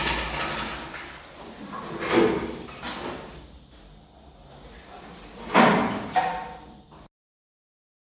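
Stripped Austin-Healey 3000 body shell being turned on a wooden rotisserie: a low rumble with creaking and scraping as it rotates, and two loud clunks, about two and five and a half seconds in. The sound cuts off abruptly shortly before the end.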